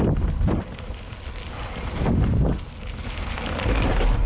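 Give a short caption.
Wind buffeting a bicycle-mounted camera's microphone over steady crackling tyre noise from riding the trail.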